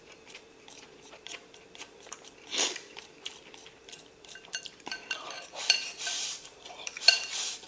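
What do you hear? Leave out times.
Wooden chopsticks clicking and scraping against a ceramic rice bowl as food is scooped up, in scattered clinks with a faint ringing.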